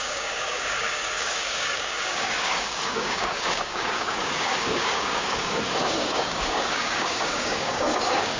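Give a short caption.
Water jet from a high-pressure car-washer lance hissing as it blasts a vehicle's tyre, steel wheel rim and wheel arch. The hiss swells and dips as the jet moves over the surfaces.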